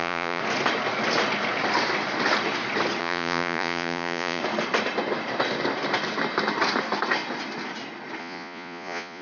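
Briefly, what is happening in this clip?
GM G22 diesel-electric locomotive's EMD 645 two-stroke diesel running loud as it pulls a passenger train past.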